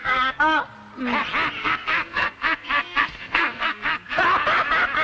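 A man laughing hard: a string of rapid, rhythmic ha-ha pulses, about three a second, after a short break about half a second in.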